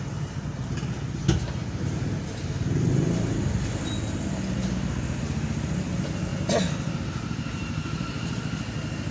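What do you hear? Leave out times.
Road traffic heard from inside a stationary car: a steady low hum with passing motorcycles swelling by now and then.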